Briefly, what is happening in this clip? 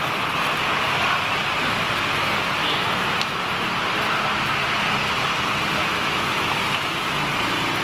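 Steady street traffic noise: a continuous rushing hiss of passing vehicles, with no single vehicle standing out.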